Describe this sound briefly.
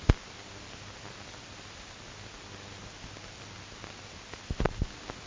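Empty soundtrack of a silent film transfer: steady hiss and low mains hum, with a few sharp clicks and pops.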